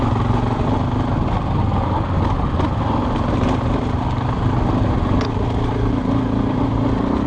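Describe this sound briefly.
Husqvarna dirt bike engine running steadily while the bike is ridden along a trail, its note rising and falling.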